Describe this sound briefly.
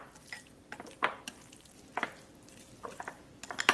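Chopsticks stirring sliced beef with its marinade and minced garlic in a glass bowl: irregular clicks and taps of the chopsticks against the bowl, with soft wet mixing sounds between.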